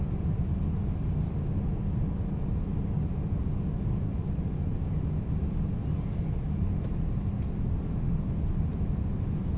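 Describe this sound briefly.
Cabin noise inside an Airbus A350 on final approach with the landing gear down: a steady low rumble of the engines and the airflow.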